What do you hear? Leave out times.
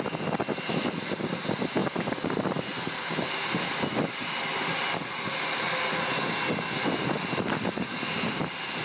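Airbus A320's twin turbofan jet engines running at taxi idle as the airliner rolls in to the gate: a steady high whine over a broad rushing roar.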